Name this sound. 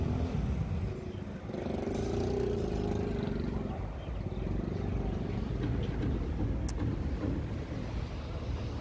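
engine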